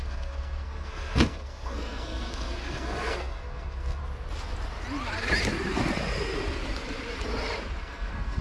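Traxxas X-Maxx 8S electric RC monster truck driving through snow, its brushless motor whining up and down in pitch as it revs about five to six seconds in. A single sharp knock about one and a half seconds in is the loudest sound.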